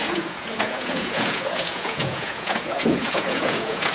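Indistinct voices talking away from the microphone in a room, low and wavering, with scattered small clicks and knocks.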